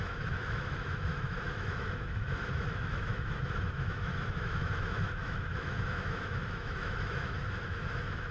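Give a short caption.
A motorcycle running along a road, its engine mixed with wind noise on the microphone.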